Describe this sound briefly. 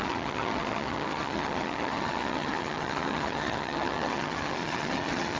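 Steady road traffic noise as the race convoy's cars, a police car and a motorcycle pass along the road.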